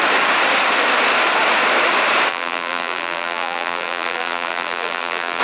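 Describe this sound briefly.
Heavy rain falling steadily onto a flooded concrete yard, an even, unbroken hiss.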